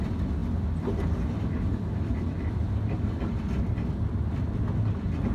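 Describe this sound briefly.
Steady rumble of a 15-inch gauge miniature railway carriage running along the track, heard from on board, with faint clicks of the wheels over the rail joints.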